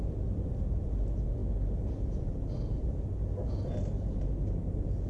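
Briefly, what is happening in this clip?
Steady low background rumble.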